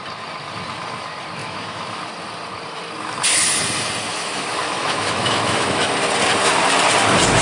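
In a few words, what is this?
truck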